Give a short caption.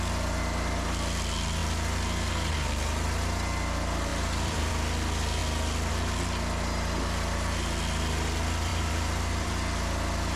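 Stump grinder's engine running hard and steady.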